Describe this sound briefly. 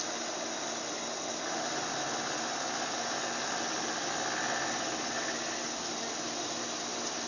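JMY series CNC turning-milling center running a machining cycle: steady cutting and spindle noise.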